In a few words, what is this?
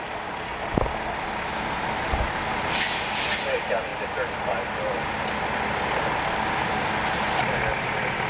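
fire truck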